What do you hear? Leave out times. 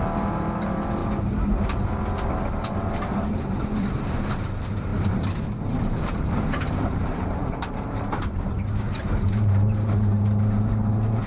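Rally car heard from inside the cabin, launching from the stage start and accelerating hard along a gravel road. The engine revs rise and fall as it goes up through the gears.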